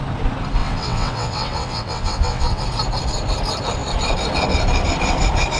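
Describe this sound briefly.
A hand-forged leaf-spring steel axe blade being sharpened by hand on a whetstone: repeated irregular scraping strokes of steel on stone.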